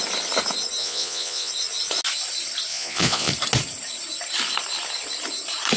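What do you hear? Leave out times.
Insects chirring steadily in a high, fast-pulsing drone.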